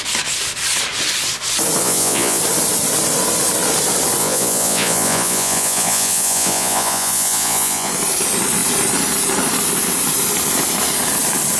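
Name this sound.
welding torch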